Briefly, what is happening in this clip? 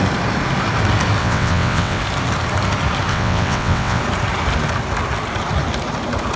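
Model train running along the layout's track: wheels rumbling on the rails with a low electric-motor hum.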